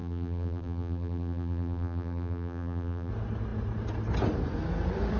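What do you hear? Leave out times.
Refuse collection truck's engine running with a steady hum.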